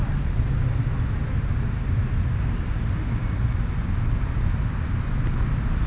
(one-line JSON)
{"title": "苓雅區仁政里, Kaoshiung City - Late at night in the park", "date": "2014-05-14 11:49:00", "description": "Running and walking people, Traffic Sound", "latitude": "22.62", "longitude": "120.30", "altitude": "4", "timezone": "Asia/Taipei"}